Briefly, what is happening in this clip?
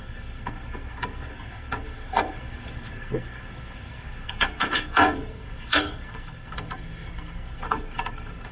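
Scattered light clicks and taps of a small hex screwdriver and screws as a circuit board is unscrewed from a 3D printer's metal chassis.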